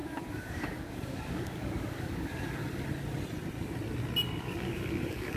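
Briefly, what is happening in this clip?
Outdoor street ambience: a steady low rumble with the chatter of passing people's voices.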